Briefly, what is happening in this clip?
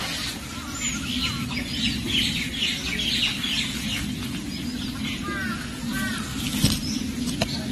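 Many birds chirping and calling in quick overlapping notes, over a low steady background rumble.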